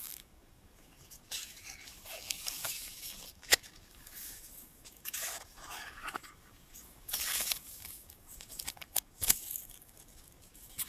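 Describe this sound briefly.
Smartphone packaging being torn and peeled open by hand, with many sharp clicks and taps of handling.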